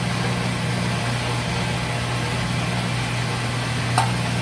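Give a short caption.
Metal jar lifter clinking against glass canning jars as jars are lowered into a graniteware water-bath canner.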